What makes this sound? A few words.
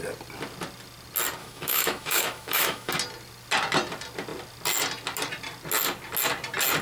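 ratchet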